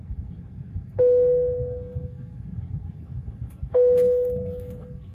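Two single cabin chimes in an Airbus A350 airliner, about three seconds apart, each a clear tone that rings out and fades over about a second, over a steady low cabin rumble.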